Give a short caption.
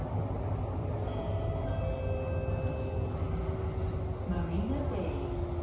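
Cabin noise of an MRT metro train running between stations: a steady rumble of wheels on rail.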